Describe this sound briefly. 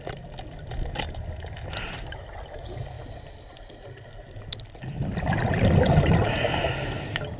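Scuba diver breathing through a regulator, heard underwater.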